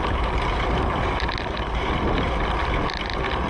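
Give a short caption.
Wind buffeting the microphone of a camera on a moving bicycle, a steady rumble with the tyres on pavement, broken by frequent small clicks and rattles from the bike over bumps in the path.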